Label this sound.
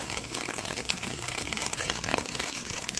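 rain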